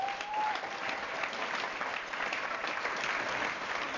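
A theatre audience applauding steadily, with one short rising whoop from someone near the start.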